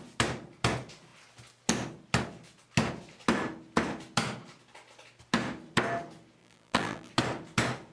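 Bottom of a cast iron skillet pounding a pork tenderloin flat through plastic wrap on a wooden cutting board: a steady run of blows, about two a second.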